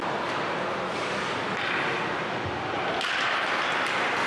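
Ice hockey play in an arena: skate blades scraping the ice, with scattered clacks of sticks and puck. The scraping grows louder and busier about three seconds in.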